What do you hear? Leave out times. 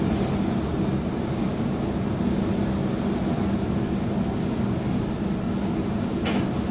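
Running noise heard inside an electric passenger train travelling along the line: a steady low hum and rumble of the train's running gear on the rails.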